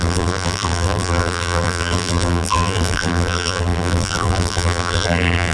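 Plastic-gloved hands and a knife working a piece of cooked pork intestine, giving small wet clicks and squishes, with two sharper clicks near the middle, over a steady low hum.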